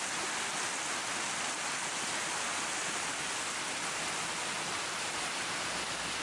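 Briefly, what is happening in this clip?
Waterfall cascading down a rock face onto stones: a steady rush of falling water.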